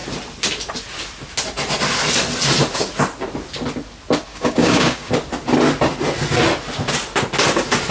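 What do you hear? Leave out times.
Packing tape on a cardboard shipping box being slit and torn off by hand: irregular scratching, crinkling and tearing.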